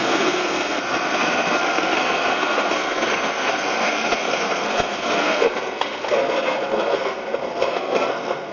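An electric kitchen machine's grain-mill attachment running, grinding spelt kernels into flour: a steady, loud mechanical grinding noise, switched off at the end.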